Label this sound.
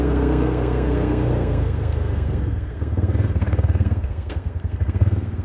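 motorcycle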